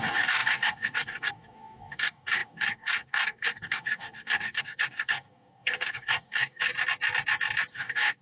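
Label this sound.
pencil on paper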